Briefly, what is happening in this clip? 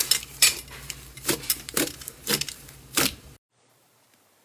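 Hands squeezing and pressing slime, giving dense, crinkly crackling.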